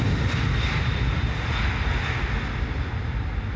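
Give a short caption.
Boeing 767-300's twin jet engines at takeoff power.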